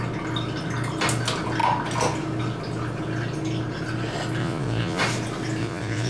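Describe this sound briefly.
Hand-pumped hydraulic juice press squeezing carrot pulp between two plates: a few scattered clicks and knocks from the jack handle and steel tray, with juice dripping, over a steady low hum.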